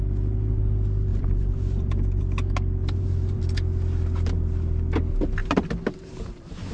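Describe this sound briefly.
Car engine idling steadily.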